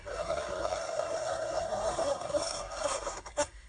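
A drawing compass's pencil lead scraping on paper as the compass is swung round to draw a circle: a steady scratching lasting about three seconds, followed by a light click near the end.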